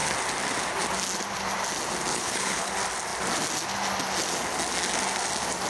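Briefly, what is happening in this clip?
EGO Power+ cordless brush cutter running steadily as it is swept through tall grass: a faint electric-motor whine under a constant hiss and rattle of grass being cut, with irregular short swishes as stems are struck.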